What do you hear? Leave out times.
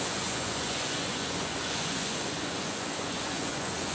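Airbus H145 rescue helicopter's twin turbine engines running up on the ground during start-up, with the rotor turning.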